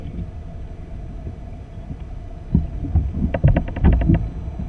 Utena, Lithuania, abandoned house
contact mics on the roof of abandoned house
11 April 2018